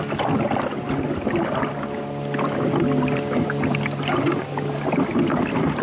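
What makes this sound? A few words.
water splashing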